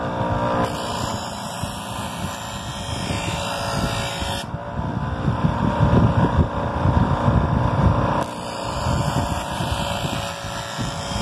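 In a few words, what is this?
grinder motor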